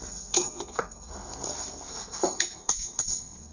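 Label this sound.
wrench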